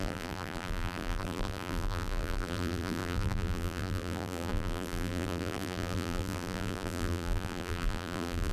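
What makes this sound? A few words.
rain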